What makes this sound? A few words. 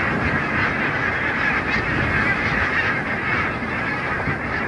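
geese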